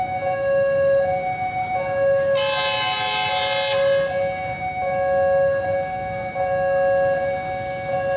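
Railway level-crossing warning alarm sounding a steady two-tone wail, broken by short gaps. About two seconds in, a train horn blasts for about a second and a half over it.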